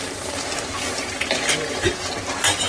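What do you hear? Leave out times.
Wooden spatula stirring minced mutton (keema) in a pot to mix in the spices, with a few sharp scrapes and knocks against the pot.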